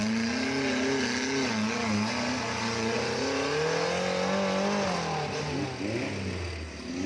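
Off-road 4x4's engine revving hard under load as it climbs a rutted mud track. The revs waver, rise to a peak about three and a half to four and a half seconds in, then fall away.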